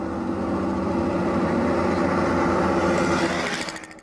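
An engine running at a steady pitch, growing slowly louder and then fading away near the end.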